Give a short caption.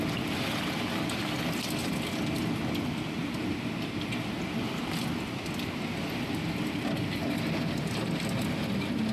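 Heavy typhoon downpour beating on a window pane and sill: a steady rushing hiss of rain with scattered drop ticks.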